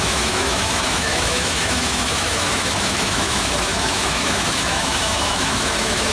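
Water of a fountain falling in streams and splashing into its pool, a steady loud gush.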